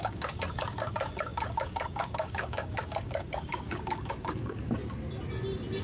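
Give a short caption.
Eggs being beaten with a spoon in a steel tumbler.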